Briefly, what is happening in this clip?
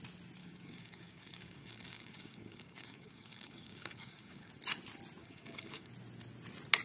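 Wood fire crackling under a wok of simmering coconut-milk curry.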